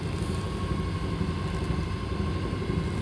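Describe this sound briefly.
Fishing boat's engine idling, a steady low rumble.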